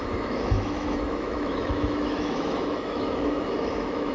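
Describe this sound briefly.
Hydraulic pump of an RC model tipper semi-trailer whining as it raises the loaded dump body, its pitch wavering up and down, over a steady hum.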